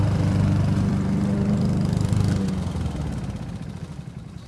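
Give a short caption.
Walk-behind gas lawn mower engine, rigged to run on gasoline vapor drawn from its own tank, running steadily as it is pushed across grass.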